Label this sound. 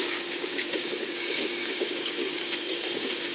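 clicks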